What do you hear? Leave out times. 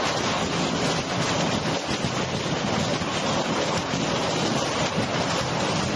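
Large hailstones pelting flat rooftops and pavement in a downpour: a dense, steady clatter of countless impacts that does not let up.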